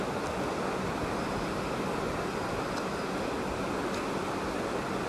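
A steady rushing noise, even and unbroken, with a few faint clicks.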